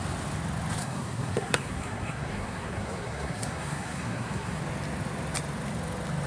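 Power liftgate of a 2015 Nissan Rogue closing: a click and three short warning beeps, then a few light clicks as it lowers, with a sharper click near the end as it shuts. A steady low hum sits under it.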